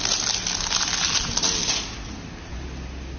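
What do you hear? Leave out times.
Clear plastic shrink-wrap being peeled off a small cardboard e-liquid box and crumpled in the hand.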